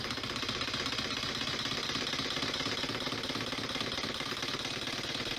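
Twin opposed solenoid engine with a Scotch yoke running fast, its two solenoids firing in a rapid, even rhythm of strokes that grows slightly louder over the first two seconds. Over it runs the whine of the motor driver's pulse-width-modulated supply, whose pulse frequency is in the audible range.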